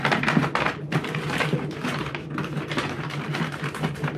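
Parcel packaging being torn open and handled by hand: a run of rustling, crackling and scraping with many small clicks, over a steady low hum.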